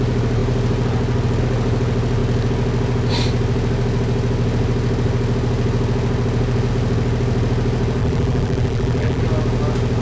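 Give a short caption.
Loud, steady drone of a 2007 Orion VII diesel-electric hybrid bus heard from inside the cabin, from its Cummins ISB diesel engine and BAE HybriDrive system. It holds one unchanging low pitch with a few brief clicks and rattles.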